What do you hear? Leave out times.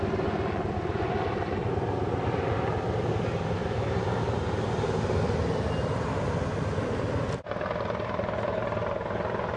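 Air ambulance helicopter flying over, a loud continuous rotor-and-engine drone whose pitch slowly drifts as it moves.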